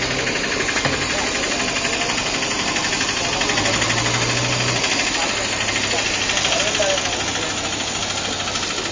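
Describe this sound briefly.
A vehicle engine running steadily at idle, with faint bystanders' voices murmuring in the background.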